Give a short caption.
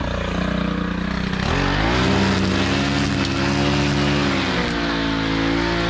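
Gas-powered string trimmer running and cutting grass, its engine speed rising and falling again and again as the throttle is worked.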